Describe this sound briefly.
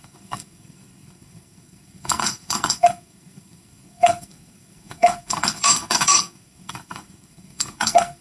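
Large dome-button accessibility switch pressed and released over and over, making sharp plastic clicks with a short ring, about a dozen times at irregular intervals, some in quick pairs.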